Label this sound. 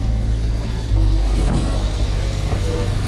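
freight train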